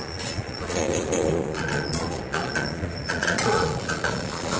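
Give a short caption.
Freight cars of a long train rolling past close by, wheels clicking steadily over the rails.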